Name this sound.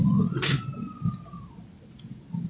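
click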